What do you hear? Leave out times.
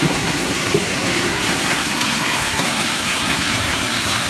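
Water of a pondless garden waterfall spilling from under a flat capstone over stacked rocks and running through a pebble-lined stream: a steady splashing rush.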